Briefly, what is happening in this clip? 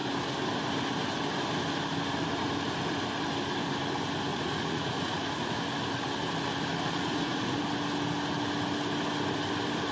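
Eschlböck Biber 92 wood chipper running steadily while chipping brush and logs: an even machine drone with a constant hum.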